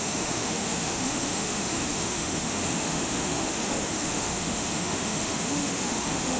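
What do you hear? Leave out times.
Waterfall pouring: a steady, loud rush of falling water.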